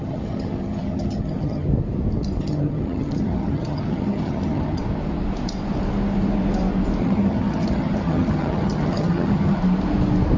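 Low steady rumble of a container ship under way, its running machinery humming at two pitches that fade in and out, growing louder toward the end, with faint scattered ticks.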